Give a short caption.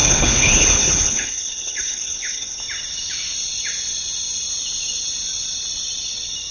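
Congo Basin rainforest ambience.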